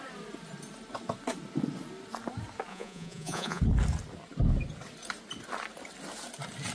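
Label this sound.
ambience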